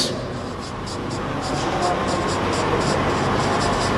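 Marker pen writing on a whiteboard: a run of short, faint scratchy strokes as words are written.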